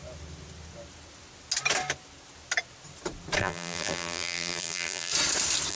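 Clicks and light rattles of things being handled inside a parked car, the loudest about three and a half seconds in, then a jangling rustle that starts about four and a half seconds in and keeps growing.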